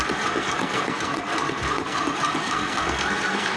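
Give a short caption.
Mini electric sewing machine stitching fabric in one continuous run: a steady motor hum under a rapid, even needle clatter.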